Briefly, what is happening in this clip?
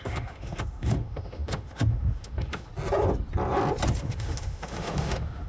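Low wind rumble and handling noise on a phone microphone, with scattered knocks and thuds as a car's hatchback boot is looked over.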